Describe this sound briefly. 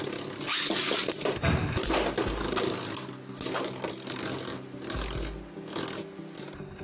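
Two Beyblade Burst spinning tops, Emperor Forneus and Slash Valkyrie, whirring and rattling on a plastic stadium floor.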